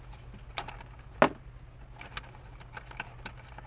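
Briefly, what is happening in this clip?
Small scattered clicks and taps of pliers working a twisted copper wire splice and handling wires in a plastic electrical junction box.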